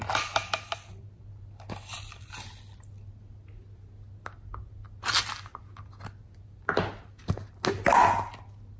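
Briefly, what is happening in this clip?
Hands handling and clicking open small plastic toy containers and pouring their glitter and beads onto slime in a glass dish: a string of separate rustles, clicks and crackles.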